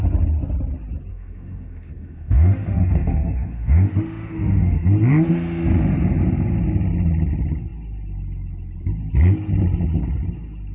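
2020 Toyota Supra's turbocharged 3.0-litre BMW B58 inline-six, heard at the factory exhaust in normal mode, blipped five times from idle. Each rev rises sharply and falls back to a steady idle, the last near the end.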